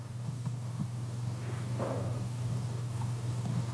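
Steady low electrical hum, as from a public-address system, with a few faint short sounds on top.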